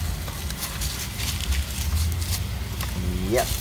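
Steady low outdoor rumble with a few faint clicks, and a man's short spoken question near the end.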